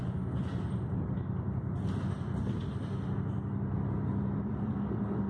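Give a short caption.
City bus engine and drivetrain running, heard from inside the passenger cabin.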